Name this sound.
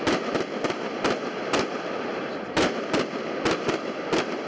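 fireworks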